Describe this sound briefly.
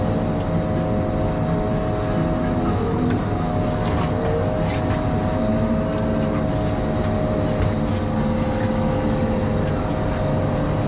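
Fishing boat's engine running steadily with a constant drone, with a few sharp clicks or knocks over it.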